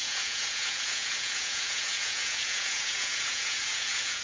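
Handheld pistol-grip power tool spinning a magnet on its chuck, running steadily with an even, high hissing whirr that cuts off at the very end.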